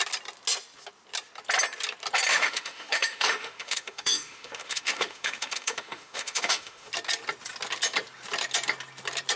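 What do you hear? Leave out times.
Steel floor jack being handled and set under the car.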